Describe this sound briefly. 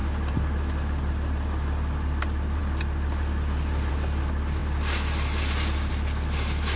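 A motor vehicle's engine idling.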